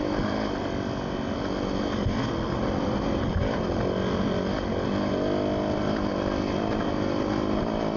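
Yamaha YZ dirt bike engine running under way, its pitch rising and falling as the throttle is worked. Two sharp knocks stand out, about two and three seconds in.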